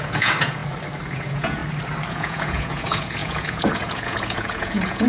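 A wooden spoon stirring a simmering zucchini stew in a stainless steel pan, with wet liquid stirring sounds. There are a few light knocks of the spoon against the pan near the start and again about three and a half seconds in.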